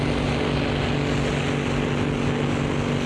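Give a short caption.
A Ford tractor's diesel engine runs hard at full throttle, pulling a weight-transfer sled.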